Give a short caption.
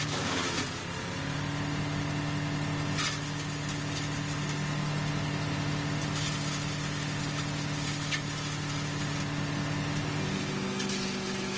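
Wood chipper engine running steadily, its pitch changing abruptly a few times.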